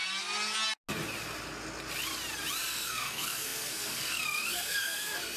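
Cordless drill spinning a wooden sword handle, its motor whine rising and falling in pitch over a steady hiss. There is a sudden break in the sound about a second in.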